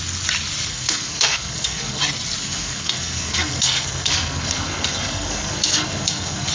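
Sliced onions and green chilies sautéing in oil in a metal wok, sizzling steadily, while a spatula scrapes and clinks against the pan every half second or so as they are stirred.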